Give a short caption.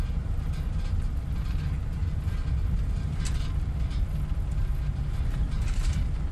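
Vehicle driving, heard from inside the cab.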